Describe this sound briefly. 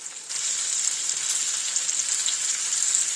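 Pork belly frying in its fat on a griddle pan, with kimchi frying among the slices: a steady, crackling sizzle.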